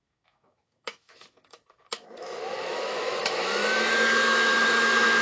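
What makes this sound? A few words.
hair dryer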